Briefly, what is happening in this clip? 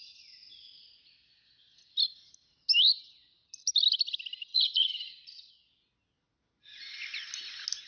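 European robin singing: phrases of high, quickly changing warbled notes, with short pauses between groups.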